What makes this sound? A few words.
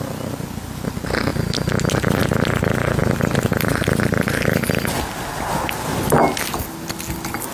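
cat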